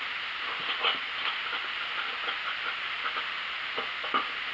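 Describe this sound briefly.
Scissors cutting through folded stretch fabric.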